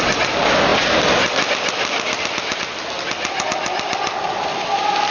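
Airsoft electric guns firing, a rapid stream of sharp snaps in irregular runs of several to about ten a second.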